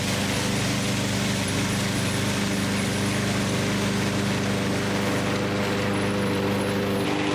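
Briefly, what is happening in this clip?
A 21-inch Troy-Bilt TB360 walk-behind lawn mower's small petrol engine running steadily under cutting load as it is pushed across thick grass.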